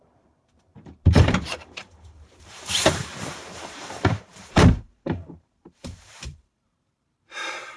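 Someone getting into a car: a thud as the door opens, clothes rustling against the seat, then the car door shutting with a heavy thunk, the loudest sound. A few light clicks follow, and there is a short rasp near the end.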